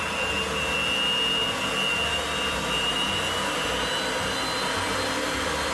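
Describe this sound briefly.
Electric stand mixer running steadily, beating cake batter as milk is added a little at a time.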